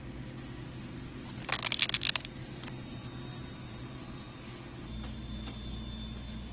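Steady low hum of a supermarket's refrigerated display cases, with a brief rattle about two seconds in. The low hum grows louder about five seconds in.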